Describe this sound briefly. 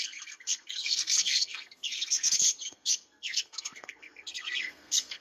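A flock of budgerigars chattering, a continuous mix of rapid warbling chirps and squawks, dotted with short sharp clicks.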